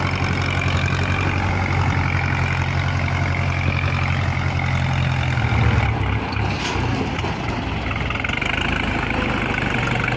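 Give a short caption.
A farm tractor's diesel engine running steadily.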